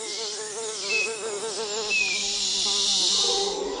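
A fly buzzing, its pitch wavering up and down, the sound of an insect struggling while stuck on a sundew's sticky tentacles; the buzz softens and drops a little near the end. Two brief high chirps sound faintly behind it.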